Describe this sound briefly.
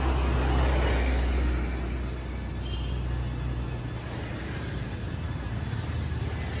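Road traffic going by.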